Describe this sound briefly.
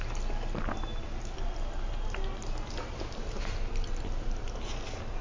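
Hands mixing and squishing soft, starchy fena bhat on plates, with scattered small wet clicks and the smacks of eating by hand.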